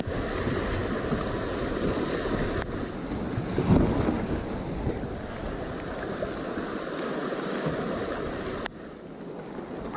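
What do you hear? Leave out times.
Rushing whitewater splashing around a kayak and paddle as it runs a river rapid, with wind buffeting the camera's microphone.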